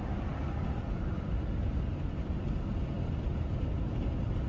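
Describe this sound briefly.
Car driving at highway speed: a steady low rumble of road and engine noise.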